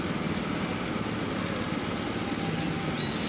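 A steady engine running without change in speed or level.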